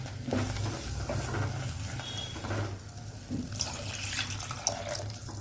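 Water poured from a cup into a pan of hot tomato and cashew masala paste, splashing steadily and then tapering off, while a spatula stirs it in to thin the gravy.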